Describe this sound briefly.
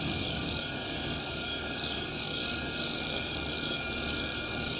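A Fuji Electric FK319A-240R 240 MB hard drive (1993) runs a seek test, its head actuator sweeping back and forth in a rapid, continuous run of seek ticks. Under the ticks is the steady whine of the spindle, whose bearings are worn and noisy.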